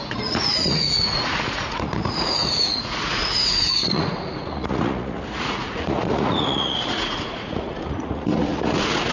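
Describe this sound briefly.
Fireworks and firecrackers going off all around in a dense run of bangs and crackles.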